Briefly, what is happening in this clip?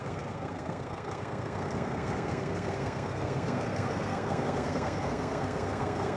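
Vintage Maudslay diesel lorry engines running steadily as the lorries move slowly at low speed.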